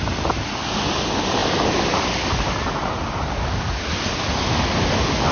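Ocean surf breaking and washing up the sand, a steady rush of water, with wind buffeting the microphone as a low rumble.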